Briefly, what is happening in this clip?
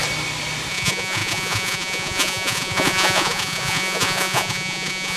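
Nylon fabric of a deflated inflatable sleeping pad rustling and crinkling as hands press it flat to squeeze out the air. There are several louder rustles, over a steady background hum.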